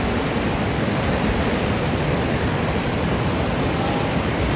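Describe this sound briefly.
Steady rushing of a small mountain river.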